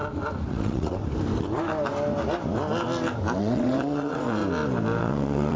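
Motorcycle engine pulling away and accelerating, its pitch rising and falling a couple of times with the throttle and gear changes.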